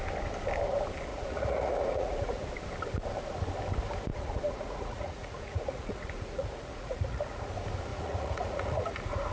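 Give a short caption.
Underwater sound picked up by a camera in a waterproof housing.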